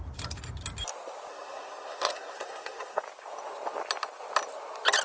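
Scattered metallic clicks and clinks of a hex-bit hand tool turning a rear brake caliper guide bolt.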